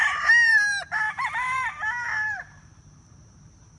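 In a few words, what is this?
rooster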